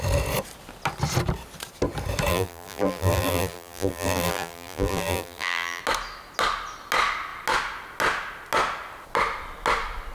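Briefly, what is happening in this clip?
Hand tools working wood: irregular rasping strokes on wood.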